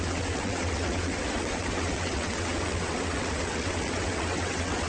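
Steady rushing of river water flowing over a rocky bed, with a low rumble underneath.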